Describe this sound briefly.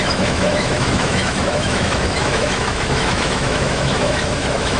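Open-sided tour tram driving along a dirt track: steady engine and road noise heard from on board.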